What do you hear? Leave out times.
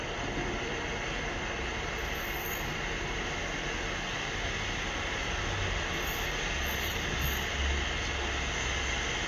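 Steady city street background noise, mostly the even hum of traffic.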